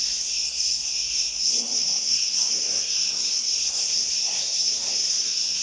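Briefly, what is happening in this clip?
Steady, high-pitched insect chorus.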